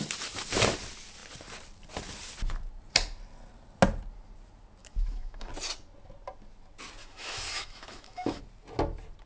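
Unpacking a filament dryer: a foam wrap and packing rustling against its plastic housing, with a few sharp clicks and knocks as the clear plastic lid is taken off and a foam insert is lifted out. The loudest knock comes about three and a half seconds in.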